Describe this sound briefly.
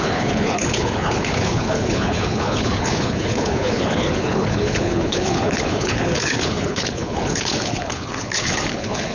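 Background chatter of a crowded hall.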